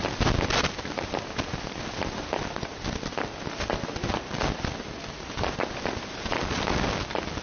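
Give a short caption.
Fireworks display: a continuous dense crackling and fizzing of bursting stars.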